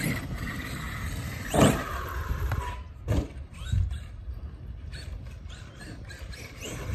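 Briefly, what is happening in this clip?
Arrma Kraton EXB 1/5-scale RC monster truck's electric brushless motor whining up and down as it accelerates and slows over grass and dirt, with tires tearing at the ground. A few sharp thumps come through.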